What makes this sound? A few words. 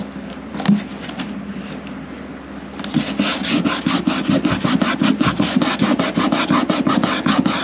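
hand rubbing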